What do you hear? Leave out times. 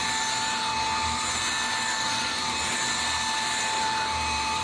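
RAYCOP cordless stick vacuum running steadily with a constant high whine as its UV sanitizing head is pushed back and forth over a rug. A lower rumble swells and fades several times.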